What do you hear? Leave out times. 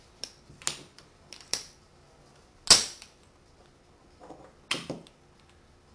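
Tegu wooden magnetic building blocks clicking and clacking together as they are set onto a block structure: about fifteen sharp clicks at irregular intervals.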